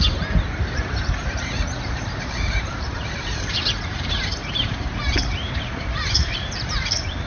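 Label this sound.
birds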